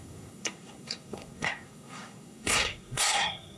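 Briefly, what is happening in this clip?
Metal bicycle parts clinking and knocking as they are handled and tapped at a workbench.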